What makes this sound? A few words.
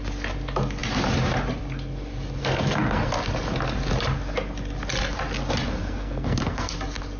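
handling noise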